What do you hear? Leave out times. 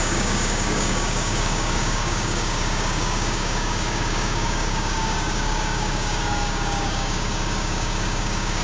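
Atelier François CE46 40-bar compressor system running: a steady, loud mechanical hum.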